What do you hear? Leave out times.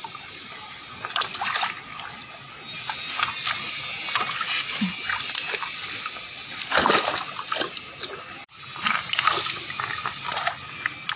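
Hands splashing and sloshing in a shallow rocky stream, with water trickling around the stones, over a steady high-pitched insect buzz.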